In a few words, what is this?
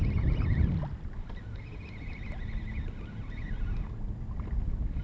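wind and water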